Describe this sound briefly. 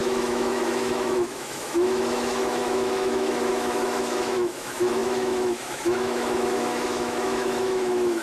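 The steam whistle of Norfolk & Western Class J 611, a chord of several tones, blown in two sequences of long, long, short, long blasts: the grade-crossing signal. A steady steam hiss sounds under it.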